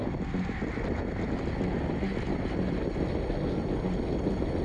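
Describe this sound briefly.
Steady, loud wind rush buffeting the microphone of a camera riding on a racing bicycle at speed.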